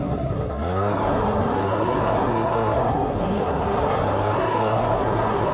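Snowmobile engine running as the sled rides along the trail. It speeds up about half a second in, then runs steadily.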